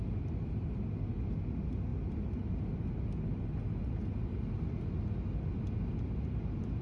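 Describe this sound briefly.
Steady, loud cabin roar of a jet airliner descending on approach with flaps extended: engine and airflow noise heard from inside the cabin, heaviest in the low end.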